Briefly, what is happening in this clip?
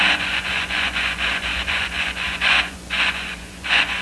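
P-SB7 spirit box sweeping through FM radio frequencies, played through a small Blackstar amplifier: a steady hiss of radio static chopped into a fast, even pulse as it steps from channel to channel, with a few short breaks in the hiss.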